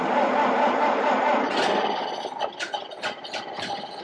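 Ford Model A's four-cylinder flathead engine starting on the first try: a sudden loud burst as it catches, settling about two seconds in to a quieter, uneven idle.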